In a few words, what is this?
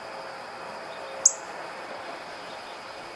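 cardinal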